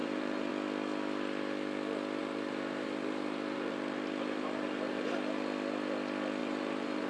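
A combustion engine running steadily at an even idle, a constant low drone.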